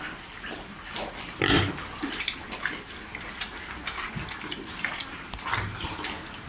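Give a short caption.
Pigs feeding at a trough in a concrete pen.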